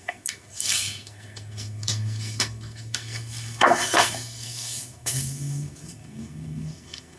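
Paper pages of a paperback coloring book being handled and turned: soft rustling and sliding with a few light clicks, loudest about three and a half seconds in. A faint low hum runs underneath from about one and a half seconds in and steps up in pitch partway through.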